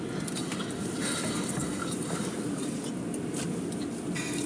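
Automatic car wash machinery running, heard from inside the car: a steady low drone, with short hissing bursts of water spray about a second in and near the end.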